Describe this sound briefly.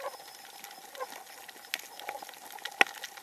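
Underwater coral-reef ambience: a constant crackle of small sharp clicks, with a few louder snaps, over a steady hum.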